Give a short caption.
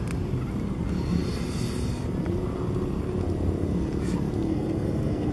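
A steady low rumble with a wavering drone under it throughout, over which come short slurping and smacking sounds of a man eating grilled snail meat.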